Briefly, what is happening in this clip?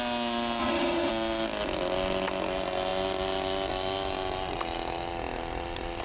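Radio-controlled model biplane's engine and propeller running in flight, a buzzing drone.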